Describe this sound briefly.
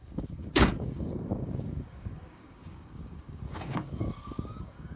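Car doors and a hatch being opened and shut: a few sharp latch clicks and thuds.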